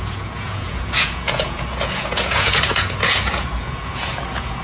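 Light, irregular clicks and knocks from handling things in a kitchen, bunched between about a half and three seconds in, over a low steady hum.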